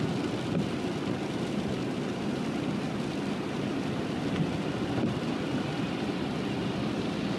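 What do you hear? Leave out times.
Steady noise of rain and tyres on the wet road, heard inside a moving car's cabin.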